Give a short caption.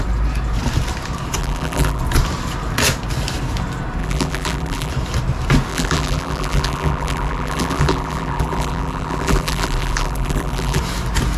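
Fabric and packaging being handled during an unboxing, rustling and shifting, with irregular sharp clicks and knocks over a steady low hum.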